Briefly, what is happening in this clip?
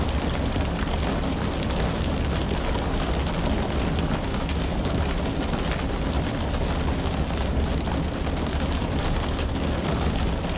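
Fishing boat's engine running steadily as a low hum, under a constant rushing noise of wind and water.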